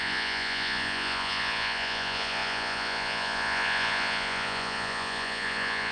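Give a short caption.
Electric 600-size radio-controlled helicopter (T-Rex 600E under a scale MD500E body) hovering low and manoeuvring.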